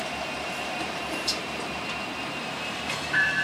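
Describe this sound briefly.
Canadian Pacific diesel-electric locomotives passing slowly at close range, engines running with a steady low throb and a whine. Several short, loud bursts of noise cut through it.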